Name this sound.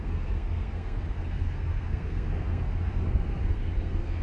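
wind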